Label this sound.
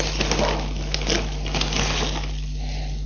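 plastic bag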